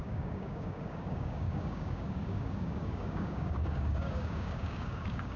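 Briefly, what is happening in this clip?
Road traffic.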